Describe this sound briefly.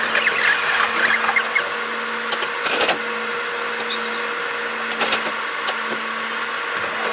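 A train's running sound sped up eightfold: the rail and motor noise heard from the cab becomes a dense high hiss crowded with rapid clicks and squeals, over a faint steady whine.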